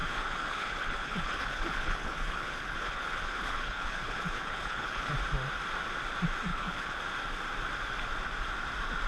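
Steady rush of whitewater breaking and churning around an inflatable raft as it surfs a hole in a rapid.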